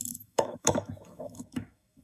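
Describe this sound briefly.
Acrylic faux pearl necklace handled on a cloth-covered table.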